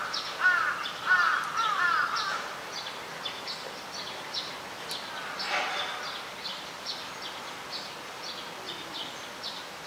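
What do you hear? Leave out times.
Wild birds calling: runs of quick, repeated calls.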